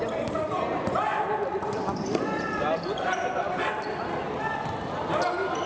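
A basketball being dribbled on an indoor court during live play, with players' and bench voices calling out, echoing in a large sports hall.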